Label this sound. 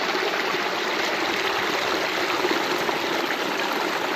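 stream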